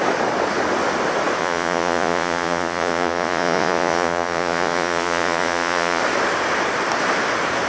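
Steady wind noise on the microphone mixed with the rush of water, heard from the open deck of a boat.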